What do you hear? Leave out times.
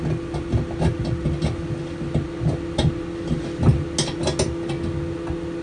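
A recessed toilet paper holder being pushed, wiggled and seated by hand into its wall cutout: irregular small clicks, taps and knocks with low handling rumble, over a steady hum.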